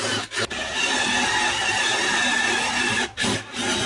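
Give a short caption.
DeWalt cordless drill running a step bit through a thin wooden plate, its motor running steadily with a faint whine over the cutting noise.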